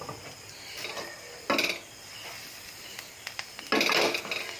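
Metal frying pan knocking and shifting on a gas stove's grate as it is tilted to spread oil across it: two short clatters, the second one louder, a couple of seconds apart.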